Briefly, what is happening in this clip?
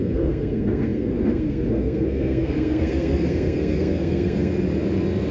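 Motocross bike engines at racing throttle, heard from the rider's helmet camera, the pitch rising and falling repeatedly as the rider accelerates and shifts, with the other bikes of the pack running close by.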